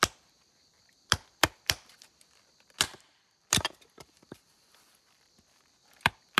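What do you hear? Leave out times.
Firewood being split into kindling on a wooden stump chopping block: dozens of sharp wooden knocks in quick runs of a few blows each.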